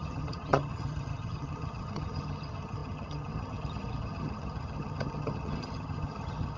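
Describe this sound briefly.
Steady low rumble of the open air around the kayak, broken by a few short sharp knocks.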